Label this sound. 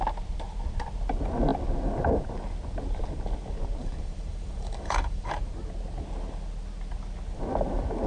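handling noise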